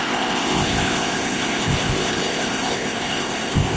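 Band knife machine running, its sharpening stone grinding against the moving band knife blade: a steady, even grinding noise over the machine's running.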